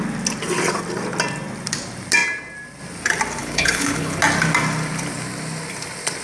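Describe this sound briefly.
Mashed turnips and meat frying in oil and spices in a metal pot, sizzling steadily while a ladle stirs.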